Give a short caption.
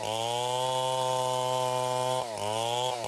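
A powered wood saw running steadily under load, its pitch dipping briefly and recovering many times, often in quick runs of two or three, as it cuts through wood.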